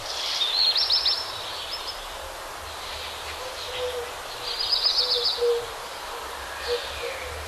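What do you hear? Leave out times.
Birds calling in a wetland.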